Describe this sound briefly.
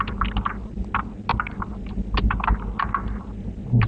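Typing on a computer keyboard.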